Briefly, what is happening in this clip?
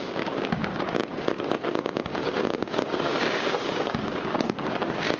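Fireworks.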